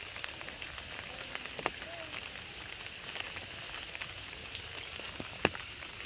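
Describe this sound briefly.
Steady rain falling, an even hiss, with a few sharp louder drop hits.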